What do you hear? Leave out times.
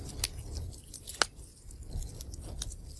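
Irregular clicking and knocking of a metal ladle, pot and bowls as stew is served, over a low rumble.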